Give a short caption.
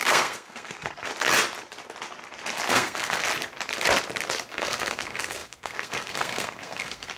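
White plastic mailing bag being torn open and pulled apart by hand: a run of crinkling and crackling broken by several sharp ripping bursts.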